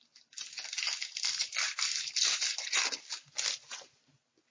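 Wrapper of a 2016-17 Upper Deck hockey card pack being torn open and crinkled by hand: a run of quick crackling rips lasting about three and a half seconds.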